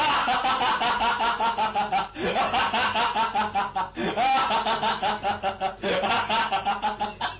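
High-pitched laughter in rapid 'ha-ha' pulses, coming in bouts about every two seconds, each opening with a rising squeal. It cuts off suddenly near the end.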